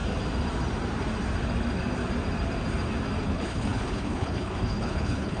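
Steady low rumbling background noise of a large store, with no distinct events.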